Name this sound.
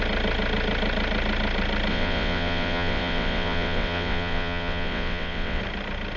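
vehicle engine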